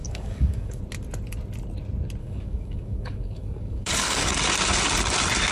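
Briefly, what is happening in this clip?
Brown paper bakery bag crinkling and rustling as a hand reaches in for a donut.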